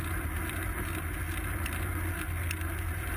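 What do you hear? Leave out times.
Steady, loud low rumble of a road bike rolling over asphalt, picked up as vibration through a seat-post-mounted GoPro Hero 2 and its housing, with faint ticking clicks throughout.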